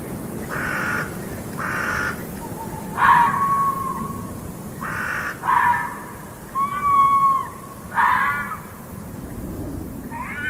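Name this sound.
animal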